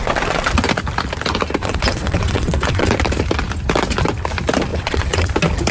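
Irregular sharp knocks and clicks, uneven in strength, over a low steady background.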